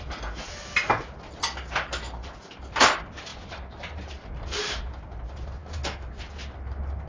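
Sped-up workshop clatter: a quick run of clicks and metal knocks from tools and car parts being handled, the loudest knock about three seconds in, over a low steady hum.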